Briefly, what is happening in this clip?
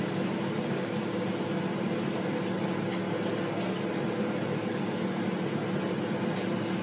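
Steady hum of a running kitchen appliance, with a few faint clicks scattered through it.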